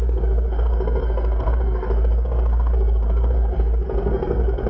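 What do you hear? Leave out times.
Off-road motorcycle engine running at a steady pitch while riding a rough trail, over a heavy low rumble, with a few sharp clicks along the way.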